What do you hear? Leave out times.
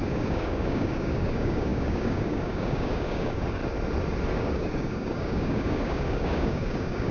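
Motorcycle riding at road speed, its engine running steadily under heavy wind rushing over the microphone.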